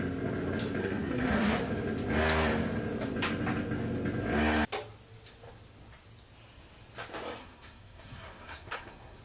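Handheld electric drill running as it bores into the wall, with the pitch steady and a few louder surges as it is pushed in. It stops suddenly about four and a half seconds in, and a few light knocks and taps of parts being handled against the wall follow.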